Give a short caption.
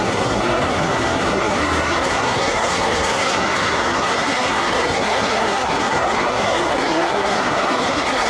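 A long freight train of hopper wagons passing close by on electrified track.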